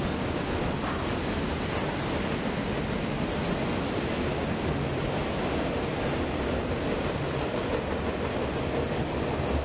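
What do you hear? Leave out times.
Freight train cars rolling past directly below: a steady, even rush of wheels on rail.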